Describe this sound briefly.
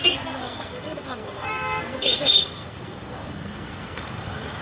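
Busy street ambience.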